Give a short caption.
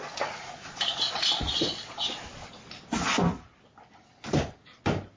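Rustling and clattering of things being handled and set down.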